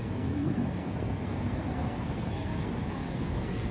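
City street background: steady road-traffic noise with people about.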